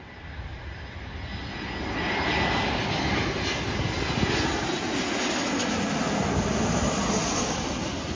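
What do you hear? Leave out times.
Allegiant Airbus A320-family jet airliner on final approach, passing low overhead with its gear down.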